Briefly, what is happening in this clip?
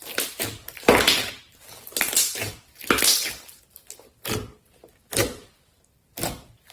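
Thick slime squeezed, pressed flat and pulled by hand, giving irregular bursts of squelching and crackling with short pauses between.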